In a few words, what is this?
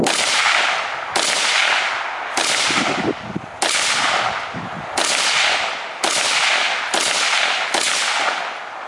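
gunshot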